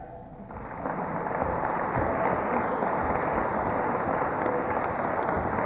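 Audience applauding a graduate as he is called up for his diploma; the clapping starts under a second in, swells over the next second and holds steady.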